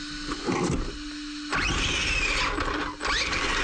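RC monster truck's brushless motor and drivetrain revved on the bench with the wheels in the air: a whine rises sharply about halfway through, dips, rises again, then winds down in falling pitch. This is a throttle test of a freshly calibrated Hobbywing 10BL120 ESC driving a 3150kV motor.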